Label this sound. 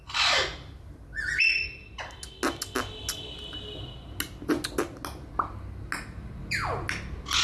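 parakeet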